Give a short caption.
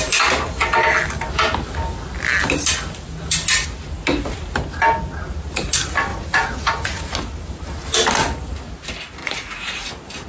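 Irregular light clicks, taps and rattles of small metal motorcycle parts being handled while working on throttle cables and their fittings.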